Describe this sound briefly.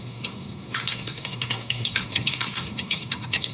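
Typing on a computer keyboard.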